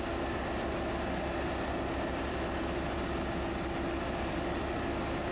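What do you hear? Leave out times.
Asphalt paver's diesel engine running steadily while laying asphalt, a constant drone with a steady hum in it.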